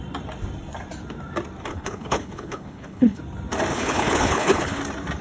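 Electric sewing machine stitching hair onto a wig cap. It starts running about two-thirds of the way in and keeps going steadily, after a stretch of faint clicks from handling the hair and machine.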